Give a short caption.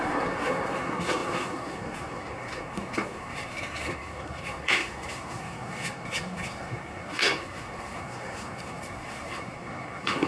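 A milling machine's half-inch corn cob roughing end mill finishes its cut through a steel channel-iron flange.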